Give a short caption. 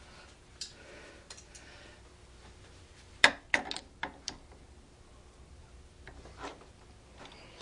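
Metal hand tools clinking and knocking as an armorer's barrel nut wrench and a torque wrench are handled and fitted onto an AR-15 barrel nut, in scattered sharp knocks.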